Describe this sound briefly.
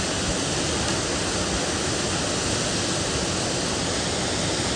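Steady rush of water from a dam release jet pouring into the river.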